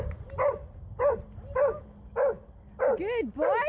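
A dog barking over and over, one short bark about every half second, then a quicker run of whining yelps that slide up and down in pitch in the last second. It is the kind of barking one of these dogs does when its walker stands still too long.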